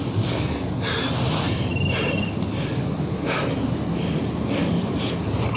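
A man breathing hard under exertion while lifting, sharp exhales about once a second, the sharpest near the end. A brief high chirp sounds about two seconds in.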